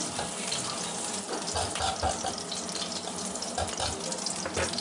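Chopped ginger and garlic sizzling in hot oil in a frying pan, a steady hiss. Several knocks of a silicone spatula against the pan as they are stirred, around two seconds in and again near the end.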